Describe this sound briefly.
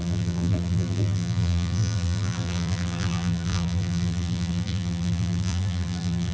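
Bathroom mixer tap running a thin stream into a ceramic washbasin while hands are washed under it, over a steady low hum.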